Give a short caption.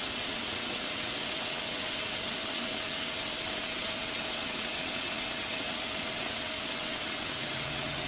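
Pressure cooker up to pressure, steam hissing steadily from its weighted pressure valve, with a faint steady tone underneath.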